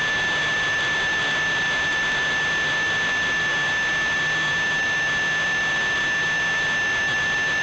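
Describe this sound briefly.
Homemade turbine jet engine running at steady high power: a very loud rushing noise with a steady high-pitched whine.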